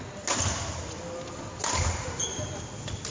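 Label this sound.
badminton racket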